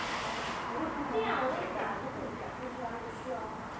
Hermann-Föge-Weg, Göttingen, Germany - Blurred conversation
Recorder: SONY IC recorder ICD-PX333
Blurred conversation among women scholars.